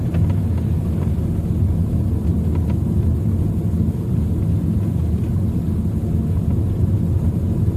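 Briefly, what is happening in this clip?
Road noise inside a moving car on a wet road.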